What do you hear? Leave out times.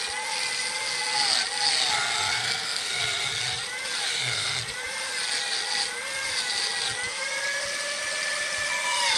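Wood lathe running while a piece is turned.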